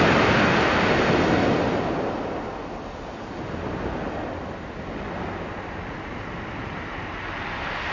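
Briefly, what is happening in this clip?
Ocean surf: waves breaking and washing up the shore in slow surges.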